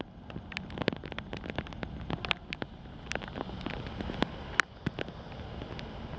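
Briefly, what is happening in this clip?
Heavy rain, with sharp drops ticking on the microphone over a faint rumble from a freight train rolling away.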